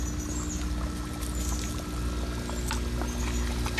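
Water dripping and splashing faintly as an aquarium net is lifted out of and worked through a small pond tub, over a steady low hum. There is one sharp click about three seconds in.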